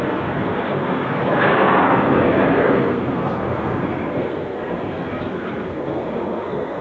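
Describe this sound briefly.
Airbus A320-family jet airliner's engines at takeoff thrust during the climb-out: loud, continuous jet noise that swells and eases in waves.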